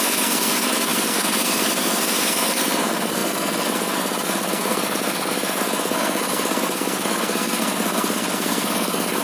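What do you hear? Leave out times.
Large homemade circular sawmill blade spinning steadily on its shaft-driven rig, a loud machine drone with steady tones.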